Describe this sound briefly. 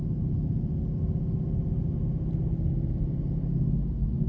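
Ford Mustang GT's V8 engine heard from inside the cabin while cruising.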